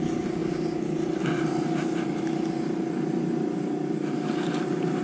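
A boat engine running steadily at one constant pitch, with a few faint handling rustles over it.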